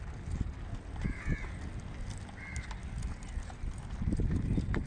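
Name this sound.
crow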